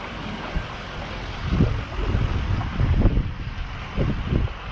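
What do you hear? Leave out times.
Strong wind buffeting the microphone in irregular gusts, over a steady rushing hiss.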